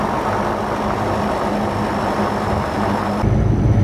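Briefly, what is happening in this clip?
Toyota Hilux V6 pickup driving on a sandy desert track: a steady engine drone with road and tyre noise.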